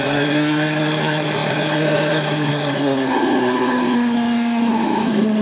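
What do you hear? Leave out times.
Portable fire pump's engine running at high revs, pumping water through the attack hoses.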